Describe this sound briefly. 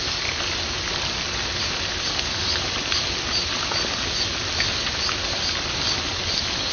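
Steady, high-pitched chorus of summer insects with faint scattered ticks.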